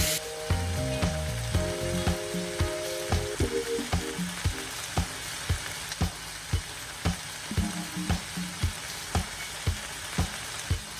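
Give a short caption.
Chopped onion, cucumber and carrot sizzling loudly in a hot oiled frying pan as they are tipped in and stirred with a spatula.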